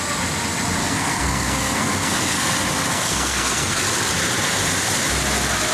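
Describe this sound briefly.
Off-road SUV engine running steadily under a constant rushing hiss.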